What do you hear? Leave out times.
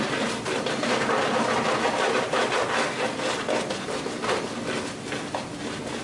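Shaving brush swirled over a stubbled face to work up soap lather: faint, quick, wet scratchy strokes.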